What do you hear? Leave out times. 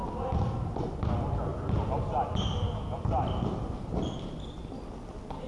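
Basketball game in a gym: a basketball bouncing on the court floor and sneakers squeaking, under a steady hubbub of players' and spectators' voices.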